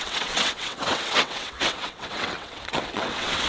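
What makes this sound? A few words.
tent fabric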